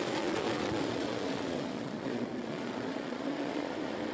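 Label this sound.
race cars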